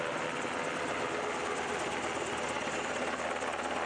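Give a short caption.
UH-60 Black Hawk helicopter lifting off and climbing away overhead. Its main rotor and twin turbine engines make a loud, steady, continuous roar.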